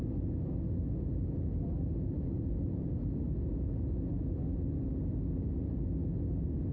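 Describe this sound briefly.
Steady low rumble of a jet airliner's engines and rushing air, heard inside the passenger cabin during the descent to land.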